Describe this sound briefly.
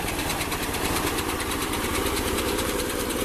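Engine of a walk-behind rice reaper running steadily as the machine cuts its way through standing rice.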